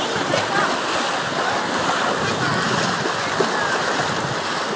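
Sea water washing against shoreline rocks and driftwood, a steady rushing, with some wind on the microphone.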